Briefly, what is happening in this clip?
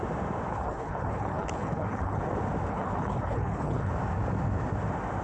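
A car driving along a road: steady road and wind noise, a low rumble that swells a little at times.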